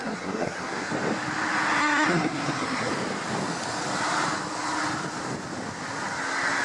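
Car driving: steady road and tyre noise with a faint engine hum, heard from inside the moving car. The noise grows louder about one and a half seconds in and again near the end.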